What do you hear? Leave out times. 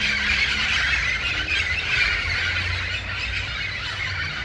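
A flock of wild green parrots calling together in a dense, continuous chorus of loud, squeaky, squawky screeches, with a low rumble underneath.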